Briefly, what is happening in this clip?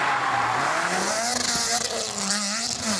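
Rally car engines revving hard through corners, pitch climbing and dropping repeatedly with gear changes and lifts off the throttle, with some tyre squeal.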